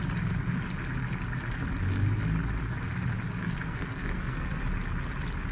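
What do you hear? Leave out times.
Coconut-milk vegetable stew boiling in a pan with a steady bubbling, cooked down until the coconut milk starts to release its oil.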